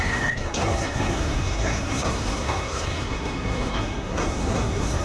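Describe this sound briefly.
Freight train of Freightliner bogie hopper wagons rolling past, wheels clattering over rail joints.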